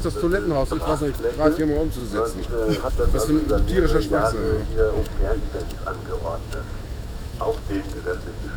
Sendung Radio FSK/Aporee in der Großen Bergstraße. Polizei erscheint und erkundigt sich. Teil 1. - 1.11.2009. 16h
Hamburg, Germany, 1 November